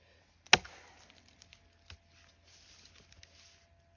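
A single axe blow chopping into a log, one sharp loud strike about a second in, followed by a faint knock about a second later.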